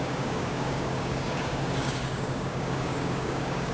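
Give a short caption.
Gas-fired glory hole and studio furnaces running with a steady, even noise and a low hum, while a goblet is reheated at the glory hole.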